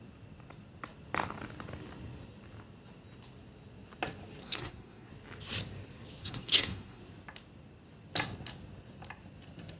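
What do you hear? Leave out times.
Scattered light clicks, clinks and rustles of a printed book and a phone being handled.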